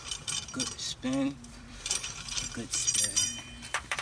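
Four-way cross lug wrench spun by hand on a loosened lug nut, metal rattling and clicking irregularly as the nut turns on the wheel stud, with a sharp click just before the end.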